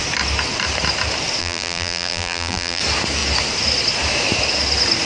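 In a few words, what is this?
bowl and pot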